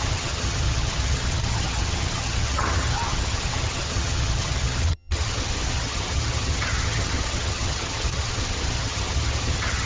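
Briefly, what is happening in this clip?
Amplified overnight digital-recorder audio of a forest.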